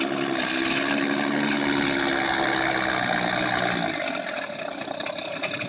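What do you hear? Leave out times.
Hetzer (Jagdpanzer 38) tank destroyer's engine running as it drives.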